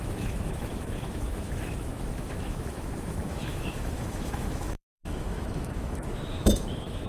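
Pot of nikujaga simmering on a gas burner: a steady hiss with faint, scattered bubbling. After a brief gap the steady hiss goes on, and near the end there is a single sharp clink.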